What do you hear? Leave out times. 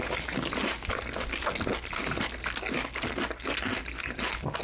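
Close-miked crunching and chewing of crispy fried chicken by two eaters, a steady run of crackling bites and chews.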